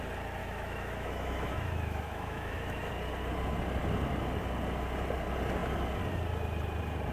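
Honda Activa 125 scooter's single-cylinder four-stroke engine running steadily at low speed while the scooter rolls over a rough dirt track.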